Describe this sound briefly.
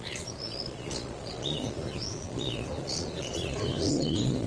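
Several small songbirds chirping and twittering in short, high calls throughout, faint, over a low background noise.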